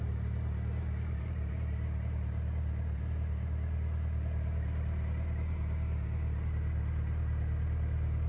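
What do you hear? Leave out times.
Suzuki GSX1300R Hayabusa's inline-four engine idling steadily through Yoshimura aftermarket exhausts.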